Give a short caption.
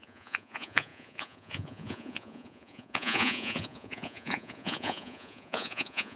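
Carrera Hellcat mountain bike rattling and clattering as it is ridden over a rough trail, with irregular knocks and jangles from the chain and frame on each bump.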